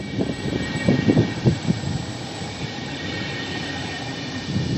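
Regional train of Vivalto double-deck coaches rolling past close by: a steady rumble of steel wheels on the rails, with a few wheel knocks over rail joints and a faint steady whine.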